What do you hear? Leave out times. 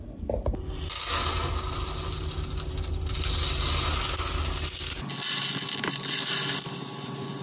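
Coarse dishwasher salt crystals pouring out of a plastic bag into a glass measuring jug, a dense hiss with the bag crinkling.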